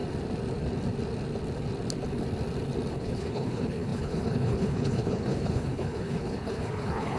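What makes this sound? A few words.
bicycle wind noise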